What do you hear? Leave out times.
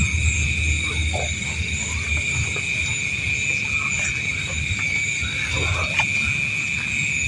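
Steady night chorus of calling frogs and insects: a continuous high-pitched drone with a few faint short calls over it, above a low rumble.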